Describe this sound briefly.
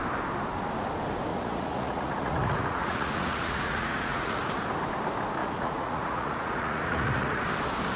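Storm at sea around a boat.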